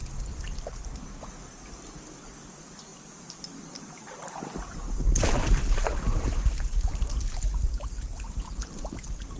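A hand net swept through shallow creek water, splashing and sloshing, fading quieter for a few seconds, then a sudden loud splash about five and a half seconds in as the net scoops again, followed by continued sloshing.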